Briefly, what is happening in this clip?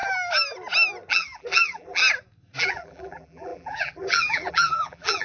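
A litter of young German shepherd puppies whining and yelping, many high-pitched cries overlapping.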